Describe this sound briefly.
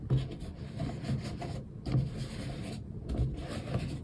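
Handling noises from a Kirby Halloween candy pot being turned over.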